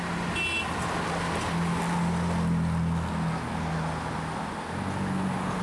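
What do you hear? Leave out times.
Ferrari and other supercar engines driving in city traffic.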